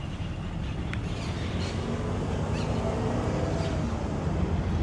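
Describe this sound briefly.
Diesel freight locomotive hauling loaded coal wagons approaches at low speed, its engine growing steadily louder.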